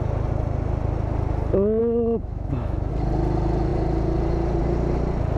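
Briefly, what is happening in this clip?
Motorcycle engine running steadily under way, with road and wind noise.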